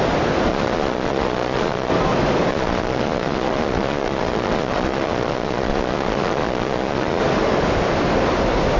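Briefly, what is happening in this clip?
Steady, even rush of a fast-flowing mountain river.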